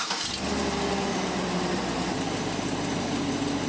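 2003 Chevrolet Silverado pickup's engine running at idle, steady and loud, settling to a slightly lower note about two seconds in, after a few clicks at the start.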